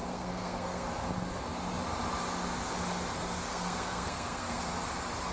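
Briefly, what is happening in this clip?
A train running through the station.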